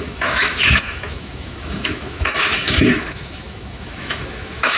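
A cat sliding down wooden stairs a step at a time: a rustling scuff and a soft thump as it drops onto each step, three times.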